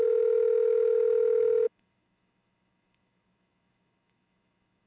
Sound effects > Objects / House appliances
Phone Ringing
Ringing tone on a telephone